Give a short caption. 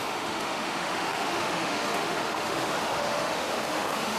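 Steady rushing of a waterfall and river, an even hiss, with a few faint clicks.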